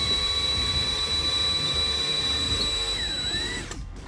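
Small electric drill running with a steady high whine while drilling a hole in a plastic battery cover. It starts suddenly and stops a little before the end, its pitch falling as it winds down.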